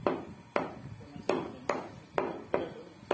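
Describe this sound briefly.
Meat cleaver chopping goat meat and bone on a wooden chopping block.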